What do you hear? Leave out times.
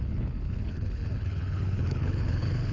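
Honda CB500X parallel-twin engine running at road speed under a steady low rumble of riding noise, heard from a camera on the bike.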